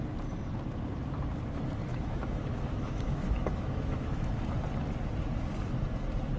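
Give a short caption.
Car driving slowly, heard from inside the cabin: a steady low rumble of engine and tyres.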